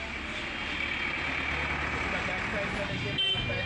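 Steady street traffic noise with voices in the background, and a short, loud horn-like tone near the end.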